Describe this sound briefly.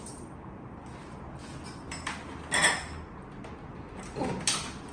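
Handling noises as a helmet and chin-mount parts are worked on at a table: scattered scrapes, rustles and short knocks.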